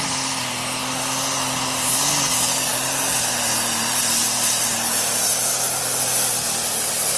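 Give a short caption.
Super Stock pulling tractor's 10.4-litre, four-turbocharger, methanol-fuelled engine at full power on a pull.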